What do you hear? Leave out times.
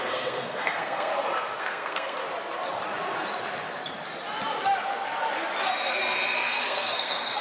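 Live basketball game in a gym hall: the ball bouncing on the hardwood floor in a run of short knocks, over a steady din of players' and spectators' voices.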